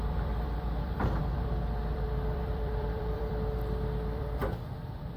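Truck-mounted hydraulic crane lifting a load: the truck's diesel engine runs steadily, and a steady whine joins a little over half a second in. The whine stops with a click near the end, and the engine note then drops.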